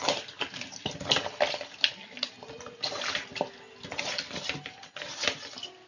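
A hand squishing and turning raw chicken drumsticks with garlic in a metal bowl, making irregular wet squelches and slaps.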